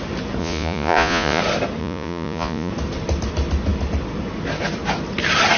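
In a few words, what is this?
plaster mixing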